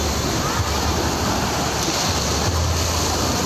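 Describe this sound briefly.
Waves washing up on a sand beach, a steady rushing noise, with wind rumbling on the phone's microphone in gusts.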